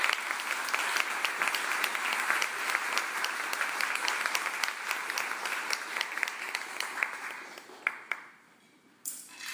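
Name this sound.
applause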